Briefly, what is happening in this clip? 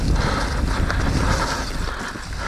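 Mountain bike rolling fast down a dirt singletrack strewn with dry eucalyptus leaves: steady tyre noise over dirt and leaves with rattling from the bike, and wind on the microphone.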